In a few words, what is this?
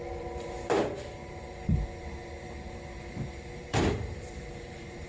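metal tank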